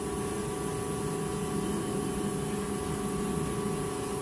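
Vevor 8-inch variable-speed bench grinder running with a steady hum, while the tip of a steel bowl gouge is held and rolled against the spinning wheel to shape a 40/40 grind.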